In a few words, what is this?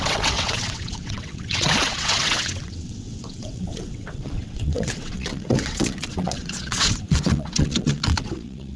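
fish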